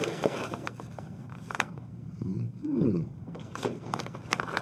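Cardboard blind box and its plastic insert being handled and opened: a rustle of packaging at first, then a few light clicks and taps. A short hummed voice sounds in the middle.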